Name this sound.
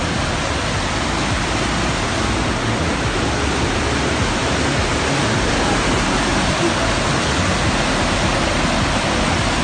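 stream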